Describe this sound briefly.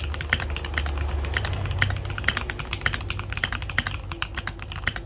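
Keychron Q2 mechanical keyboard with Gateron Oil King linear switches, an aluminium plate, foam dampening and ASA-profile keycaps, typed on quickly: a few separate key presses.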